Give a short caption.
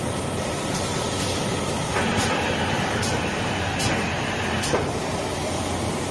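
Automatic woven-bag cutting, sewing and hemming line running.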